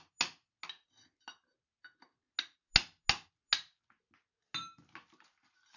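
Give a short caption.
Hammer striking a chisel set into a slab of Shiro Suita natural whetstone rock to split it.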